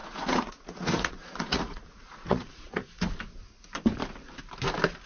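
Footsteps on loose rock and gravel in a mine passage, uneven, one or two a second.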